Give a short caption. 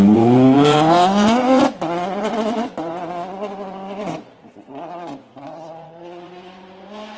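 Toyota Yaris WRC rally car's 1.6-litre turbocharged four-cylinder engine revving up and down again and again.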